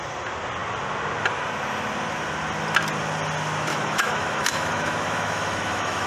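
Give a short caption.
About five sharp metallic clicks and taps as the shafts and shift forks of a Honda K20 6-speed transmission are handled in the bell housing.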